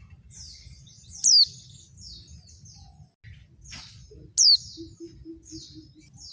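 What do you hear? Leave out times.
Female white-eye (pleci) calling.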